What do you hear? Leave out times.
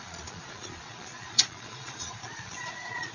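Engine and road noise inside the cab of a small truck on the move.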